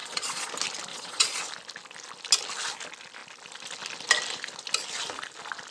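Steel spatula stirring a thick meat curry in a pan over the heat, with a faint steady sizzle. The metal scrapes and clicks sharply against the pan four or five times.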